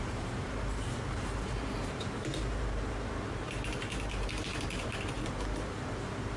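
Computer keyboard being typed on: a quick run of about a dozen keystrokes over two seconds as a password is entered at the Windows sign-in screen, after one louder single click about two seconds in. A steady hiss lies underneath.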